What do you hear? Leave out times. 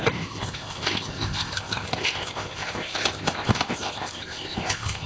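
Scattered light clinks and taps of hand tools and metal engine parts being handled on a workbench, over a steady low shop hum.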